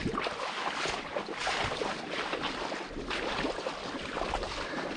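Footsteps wading through shallow swamp water: irregular splashes and sloshes with each stride.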